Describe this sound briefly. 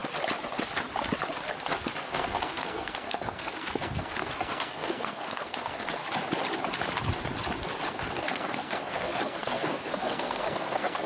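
Several horses wading through a shallow, stony creek: their hooves splash and knock in the water in a constant run of splashes.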